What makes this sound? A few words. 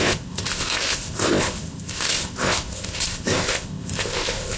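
slime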